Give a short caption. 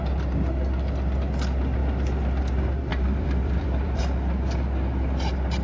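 Doosan DH55 mini excavator's diesel engine running steadily as the boom and arm are worked.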